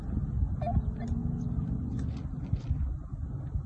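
Wind buffeting the microphone on an exposed mountaintop, a low, uneven rumble with a few faint ticks.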